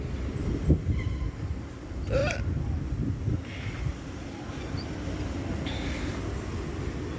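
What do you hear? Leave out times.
Uneven low rumble of wind on a phone microphone outdoors, over the general noise of city traffic.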